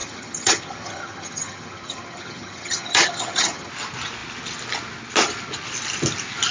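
Trading cards and their plastic and cardboard packaging being handled on a table: a handful of sharp clicks and taps, the loudest about a half, three and five seconds in, with light scraping and rustling between.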